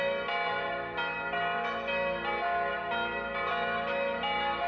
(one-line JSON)
{"title": "velbert, nevigeser strasse, friedenskirche, churchbells - velbert, nevigeser strasse, friedenskirche, glocken im nebel", "date": "2008-07-03 13:47:00", "description": "churchbells during a foggy sunday morning in the spring of 2007\nchurchbells during a foggy sunday morning in the spring of 2007\nproject: :resonanzen - neanderland - soundmap nrw: social ambiences/ listen to the people - in & outdoor nearfield recordings, listen to the people", "latitude": "51.33", "longitude": "7.06", "altitude": "261", "timezone": "Europe/Berlin"}